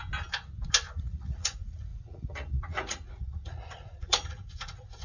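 Irregular metal clicks and taps as a steel steering box brace is worked into place against a Jeep Cherokee XJ's frame rail and steering box bolts during a test fit.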